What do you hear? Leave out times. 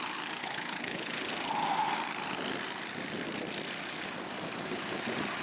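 Racing kart engines buzzing continuously as several karts run round the circuit. The pitch swells and falls away as karts pass by.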